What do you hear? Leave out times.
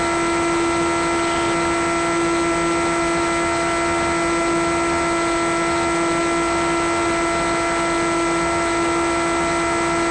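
Electric motor and propeller of a Skywalker FPV plane running steadily at cruise power.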